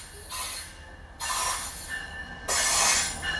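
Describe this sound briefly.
MARC diesel-hauled passenger train pulling into the station and braking to stop, its rumble growing steadily louder as the locomotive and coaches come alongside.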